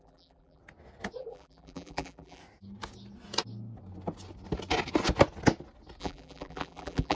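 A utility knife slits the tape seal on a cardboard action-figure box. Then the box is opened and handled, with a run of sharp clicks, scrapes and crinkles of cardboard and clear plastic packaging, busiest in the second half.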